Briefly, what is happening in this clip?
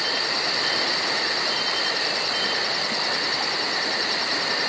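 Steady chirring insect-like chorus with a fast, even high pulsing.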